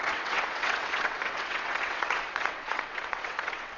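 Audience applauding: a dense patter of many hands clapping, loudest at the start and slowly tapering off.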